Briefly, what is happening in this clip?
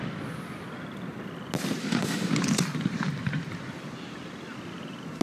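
Aerial fireworks display.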